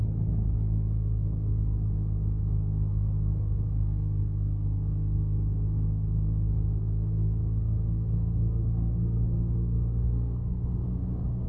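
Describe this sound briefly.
BMW R nineT's air/oil-cooled boxer twin engine running at a steady road speed, with a deep rumble.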